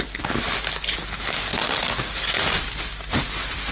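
Bubble-wrap packaging crinkling and crackling as it is pulled open by hand, in irregular crackles that are loudest around the middle.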